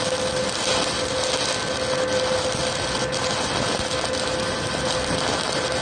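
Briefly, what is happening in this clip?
Stick (MMA) arc welding with a 2.6 mm electrode at about 60 A from a MultiPro MMA 120 IGBT inverter welder on a 900-watt household supply. A few scratches strike the arc.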